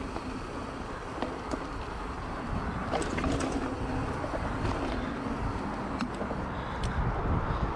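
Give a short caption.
Mountain bike riding fast down a rocky dirt trail: tyres rolling over dirt and loose stones, with frequent sharp clicks and knocks from the bike rattling over bumps.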